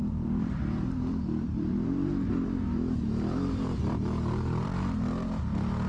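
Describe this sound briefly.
ATV engine revving up and down again and again under load on a steep climb, with clattering and knocking of the machine over rocks and roots.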